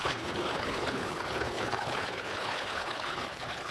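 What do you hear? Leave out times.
Shellfish being cleaned by hand, their shells clattering and grinding against one another.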